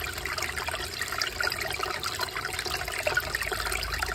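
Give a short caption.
Shallow woodland creek trickling steadily over stones and a small cascade between boulders.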